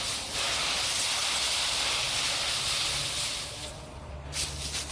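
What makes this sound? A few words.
leaves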